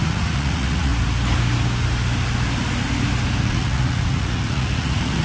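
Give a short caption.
Caterpillar 320D excavator's diesel engine running under hydraulic load, its pitch rising and falling as it digs and swings, over the idle of a diesel dump truck.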